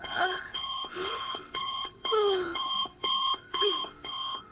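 Alarm clock beeping in short repeated bursts, with a few short sliding, voice-like sounds between the beeps, then a sharp click near the end.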